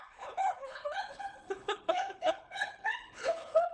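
High-pitched laughter in many short, choppy bursts, starting from the tail of a high shriek and dying down near the end.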